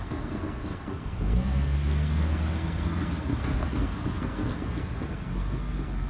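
A low vehicle rumble with a steady hum, which swells about a second in and then holds.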